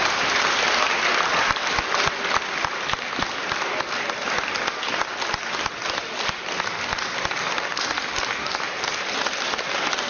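An audience applauding, many hands clapping in a dense, steady patter that eases off slightly about one and a half seconds in.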